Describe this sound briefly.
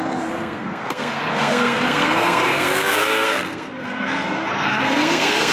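Drift cars' engines revving hard, the pitch climbing and dropping as the throttle is worked, with tyres squealing as the cars slide.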